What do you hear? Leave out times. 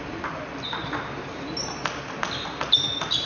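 Table tennis ball bouncing several times, an irregular run of short clicks, some ringing briefly at a high pitch, as the server readies to serve.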